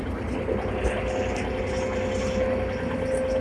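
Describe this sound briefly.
Steady low rumble inside the driver's end of a Hong Kong double-decker tram standing still.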